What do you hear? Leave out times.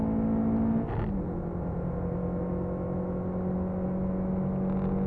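Car engine heard from inside the cabin, accelerating hard on a race track.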